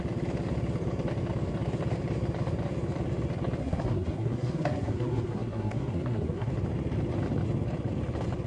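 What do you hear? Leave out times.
Motorcycle being ridden at a steady speed: its engine runs with an even, continuous low rumble, along with road noise.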